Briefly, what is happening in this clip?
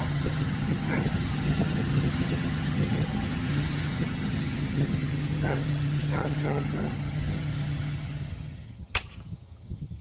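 John Deere riding lawn mower's engine running steadily as it mows, with scattered knocks over the hum.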